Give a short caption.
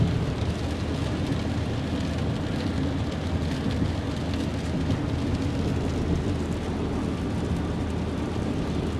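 Steady cabin noise inside a car on the road: a low engine and road noise with an even hiss above it.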